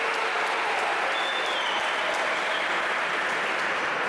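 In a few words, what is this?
applause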